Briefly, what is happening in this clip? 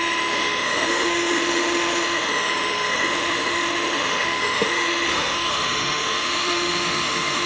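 Small electric hand mixer running steadily, its beaters whipping egg whites in a stainless steel bowl until they firm up for meringue: an even motor whine.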